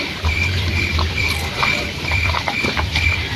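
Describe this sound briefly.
A puppy eating rice from a metal plate: wet chewing and licking, with small clicks of teeth and tongue on the plate.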